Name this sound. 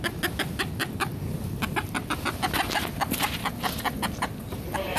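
chicken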